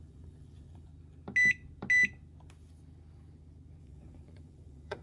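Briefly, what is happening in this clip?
Microwave-oven range's control panel beeping as it is set: two short high beeps.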